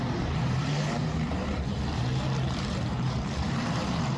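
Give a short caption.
Several compact demolition-derby cars' engines revving and running hard together, the pitch rising and falling as drivers floor it. There are a few brief sharp knocks as the cars collide.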